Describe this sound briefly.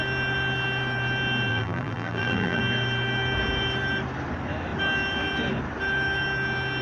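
Volvo B7R coach's six-cylinder diesel engine droning steadily, heard from inside the cabin, under four long blasts of a multi-tone horn.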